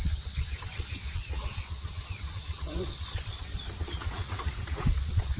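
Steady, high-pitched drone of an insect chorus, with a low rumble of wind on the microphone underneath. A faint distant voice comes through briefly about two and a half seconds in.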